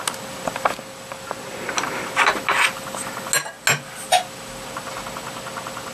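Handling noise from a bone knife-handle slab being picked up and moved on a tabletop: scattered clicks and knocks, the two loudest sharp clicks close together about three and a half seconds in, over a faint steady hum and fast faint ticking.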